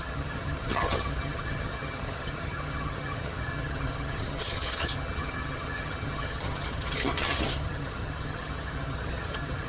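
Bag rustling and items being handled in three short bursts, about a second in, around five seconds and around seven and a half seconds, over a steady low hum.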